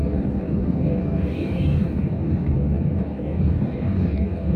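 Steady low rumble of a car on the move, engine and tyre noise, with a brief faint higher hiss about one and a half seconds in.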